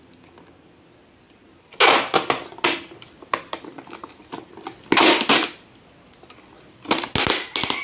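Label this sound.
adhesive tape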